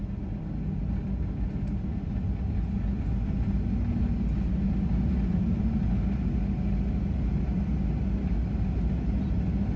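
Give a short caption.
Boeing 737-700 cabin noise of the CFM56-7B jet engines and rolling airframe as the airliner runs along the runway after landing.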